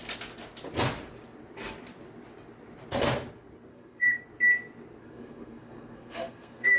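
Microwave oven being started: a click, then the door shut with a knock about three seconds in, three short keypad beeps, and then the oven's steady low hum as it begins heating, set to high for 90 seconds.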